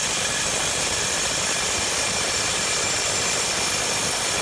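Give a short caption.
Impact wrench running steadily as it drives the forcing screw of a small gear puller, pulling the fan mounting hub off the fan clutch bearing shaft of a Jeep 4.0L A/C bracket.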